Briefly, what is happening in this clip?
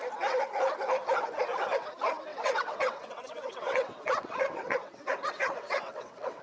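Many dogs barking and yelping at once, the barks overlapping continuously.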